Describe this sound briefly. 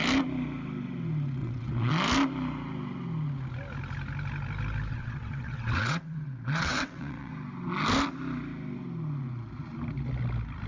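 Dodge Challenger Hellcat's supercharged 6.2-litre V8 blipped repeatedly at standstill through a Kinney's Tunnel Ram performance exhaust: about ten quick revs, each a rising and falling pitch with a sharp bark at the top.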